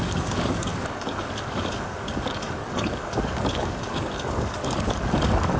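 Thunderstorm wind and rain noise: a steady low rumble with scattered light ticking, growing louder near the end.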